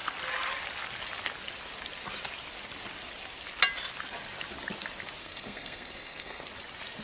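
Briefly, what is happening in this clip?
Cooked goose in a pot over a fire sizzling steadily, with a wooden spatula scraping and clinking as pieces are lifted onto a ceramic plate.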